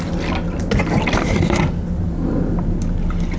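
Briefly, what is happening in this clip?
A man drinking water from a plastic bottle.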